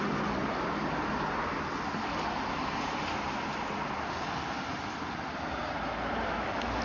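Steady outdoor background noise, an even hiss with a few faint ticks.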